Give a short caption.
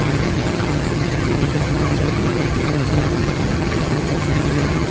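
Combine harvester at work cutting rice: the engine, reel, header auger and threshing machinery make a loud, steady din.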